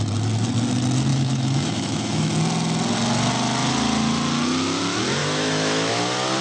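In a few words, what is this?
truck engine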